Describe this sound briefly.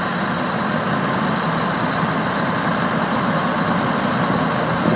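Heavy diesel engines running steadily as a tractor-drawn high-dump cart empties into a semi's silage trailer and is lowered again.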